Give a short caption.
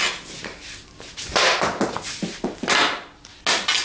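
Hockey shots with an Easton EQ40 stick against a poured-concrete basement wall, taken one after another.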